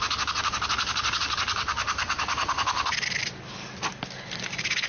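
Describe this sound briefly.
Coarse P80 sandpaper rubbed by hand along a wooden spoon's handle.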